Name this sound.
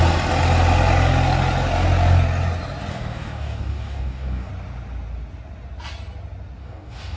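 truck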